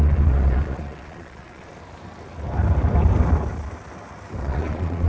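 Tyre and road noise inside the cabin of a Jaguar I-Pace electric SUV driving at speed, with no engine sound. The low rumble swells and fades twice.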